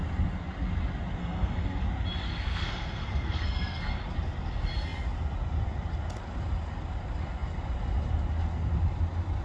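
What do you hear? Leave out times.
CSX EMD GP-series ('Geep') diesel locomotive running light, its engine and wheels on the rail heard through heavy wind buffeting on the microphone.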